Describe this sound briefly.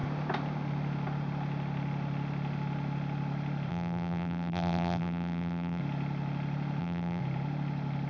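Kubota KX36-3 mini excavator's diesel engine running steadily while the boom and bucket are worked, digging soil. A few faint clicks and knocks sound over the engine hum.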